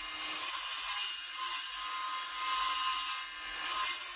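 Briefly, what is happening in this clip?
18-volt cordless circular saw running and cutting across a 2x4, taking a little more off a notch with a few swells of load.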